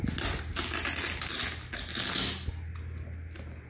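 Velcro (hook-and-loop) ankle strap on a Nike Air Griffey Max 1 sneaker being pulled open, a crackling rip in a few pulls over about two and a half seconds.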